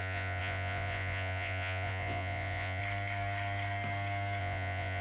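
Electric hair clipper with a guard comb attachment running with a steady hum as it is passed up through short hair on the side of the head, fading it.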